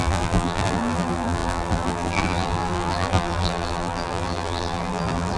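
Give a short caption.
A ridden horse's hoofbeats on a sand arena at the trot.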